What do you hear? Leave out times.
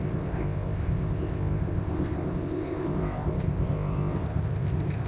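Steady mechanical hum of the Disney Skyliner gondola lift's station drive and cable machinery.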